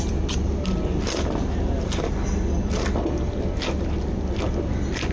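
Metal spoon and fork tossing American chop suey in a ceramic bowl: scattered clinks and scrapes of the cutlery against the bowl, the two sharpest about a second and a half and two and a half seconds in, over a steady low hum.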